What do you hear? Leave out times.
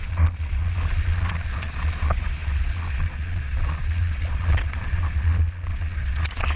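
Windsurf board and sail in strong wind.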